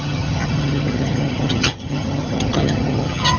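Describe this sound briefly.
Ram 5500's 6.7 Cummins inline-six diesel idling steadily.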